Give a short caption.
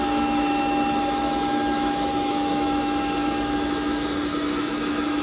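Window-cleaning robot's suction fan running steadily with a hum and a whine as the robot crawls down the glass, its suction holding it to the pane.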